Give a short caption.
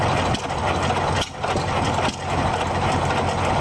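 Antique hit-and-miss stationary gas engines, among them a red Economy engine, running: sharp exhaust pops at uneven intervals as they fire and coast on their flywheels, over a steady hum of other engines.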